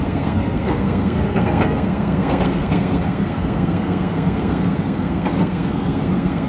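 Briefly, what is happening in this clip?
Heavy diesel engine drone of a Komatsu D85EX crawler dozer pushing earth.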